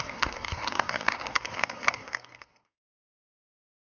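Audience and panel applauding with many hands clapping, fading out after about two and a half seconds.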